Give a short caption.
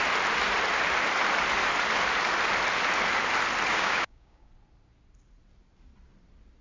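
Concert-hall audience applauding, a dense, steady clapping that swells in at once and holds at an even level.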